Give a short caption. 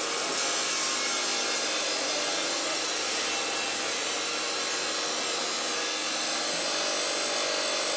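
Handheld power tool running continuously on metal: a steady rasping hiss with a motor whine that shifts in pitch as the load changes. It starts abruptly.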